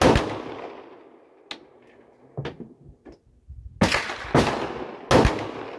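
9mm Luger pistol shots, firing Scorpio (STV Group) ammunition. Two shots half a second apart near the start, a few fainter cracks in the middle, then three shots in quick succession about halfway through, each with a fading echo tail.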